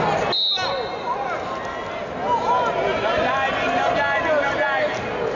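Referee's whistle: one short, high blast a little under half a second in, starting the bout. A gym crowd of spectators talking and shouting goes on throughout.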